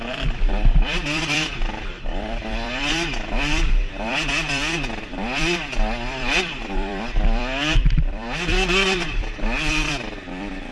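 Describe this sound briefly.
Dirt bike engine heard from on the bike, revving up and falling back again and again as the throttle is worked over the bumps.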